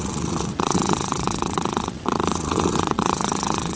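Dilute calico cat purring close up, a rough rhythmic rattle that breaks briefly about once a second with each breath in and out.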